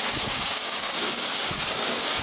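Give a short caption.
Loud, steady, hissing machine-shop din around an aluminium-profile CNC drilling and milling machine.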